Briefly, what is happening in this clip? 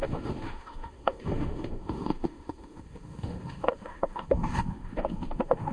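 River water moving past a submerged action camera, heard underwater: a muffled low rush and gurgle with frequent small knocks and clicks.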